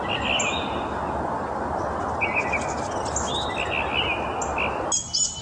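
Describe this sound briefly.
Several songbirds singing and calling, with short chirps and trills, over a steady low background noise.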